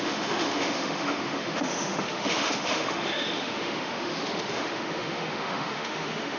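Steady outdoor background hiss, with a short run of clicks and rustles about two seconds in and two brief high chirps.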